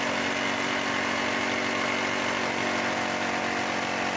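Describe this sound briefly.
Portable electric tire inflator's pump motor running steadily with an even buzz.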